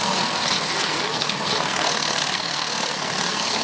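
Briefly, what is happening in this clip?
Steam donkey yarding engine running steadily while it drags a choked log up the slope on its cable.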